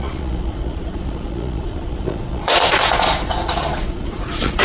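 Metal clinking and rattling, a quick burst of sharp clicks a little past halfway and another near the end, as small hardware and tools are handled while the desk's screws are tightened.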